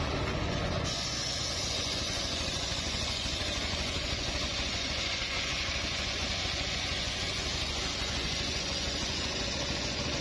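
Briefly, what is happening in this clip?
Homemade circular sawmill ripping a log lengthwise.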